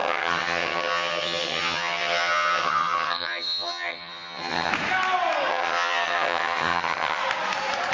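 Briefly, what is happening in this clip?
Basketball bouncing on a gym floor during a youth game, with players and spectators shouting throughout, echoing in the hall.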